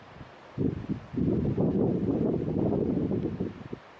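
Wind buffeting the microphone in irregular low gusts: a short gust just under a second in, then a long, strong one until shortly before the end.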